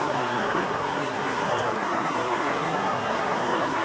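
Steady vehicle engine and road traffic noise: an even, unbroken rumble.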